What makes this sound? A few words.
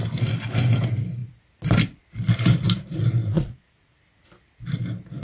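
toy car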